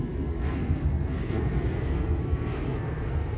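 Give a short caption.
Boeing 737 jet airliner climbing away after takeoff.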